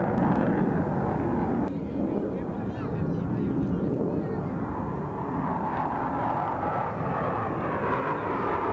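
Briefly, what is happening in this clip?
Jet noise from a McDonnell Douglas F-15E Strike Eagle's twin engines as it makes a slow pass with gear and speedbrake out.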